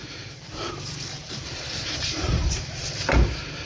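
A car door being shut: a softer bump, then one sharp thud of the door closing a little after three seconds in.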